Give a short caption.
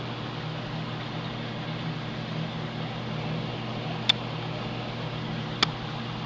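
Steady low electrical hum with a faint hiss, from running aquarium pumps.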